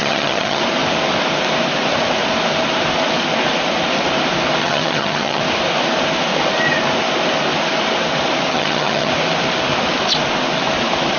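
Steady rushing of a pond's surface aerator splashing water, with a faint steady hum under it; a single short click about nine and a half seconds in.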